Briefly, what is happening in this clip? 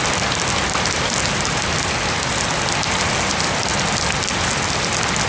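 Steady rain falling on wet grass and puddled ground: an even hiss dotted with frequent sharp ticks of single drops.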